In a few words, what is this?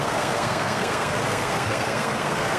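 stream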